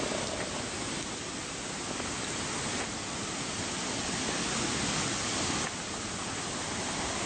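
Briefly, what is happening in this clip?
Steady rushing hiss of flowing river water.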